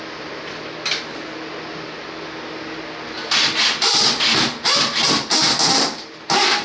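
Cordless drill driving a screw through a shower-curtain rod bracket into the wall, run in a quick series of short trigger bursts starting about three seconds in, with one last burst about a second later. A light click comes about a second in.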